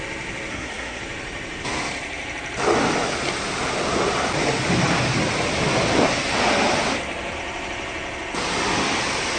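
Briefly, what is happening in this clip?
High-pressure washer running, its water jet hissing as it sprays a car.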